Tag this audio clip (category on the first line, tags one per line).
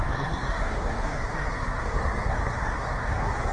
Soundscapes > Nature
alice-holt-forest
field-recording
natural-soundscape
nature
phenological-recording
raspberry-pi
soundscape